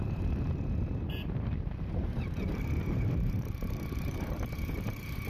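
Wind rushing over the microphone and a small motorcycle engine running while riding along a road.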